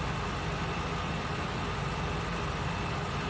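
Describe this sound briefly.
Running noise of a Mitsubishi Fuso Aero King double-decker bus heard inside the upper deck: a steady engine rumble with road and cabin noise.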